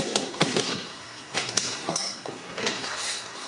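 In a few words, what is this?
bar clamp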